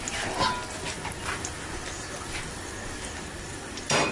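Two sharp knocks of a metal cooking utensil against a pot, close together about four seconds in, over a faint background hiss.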